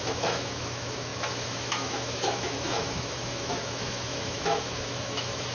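Chopped al pastor pork and carne asada with onions sizzling on a hot flat-top griddle, stirred and tossed with metal tongs that click and scrape against the steel a few times.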